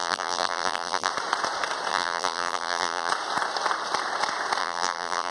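Audience applauding steadily, many hands clapping in a lecture hall.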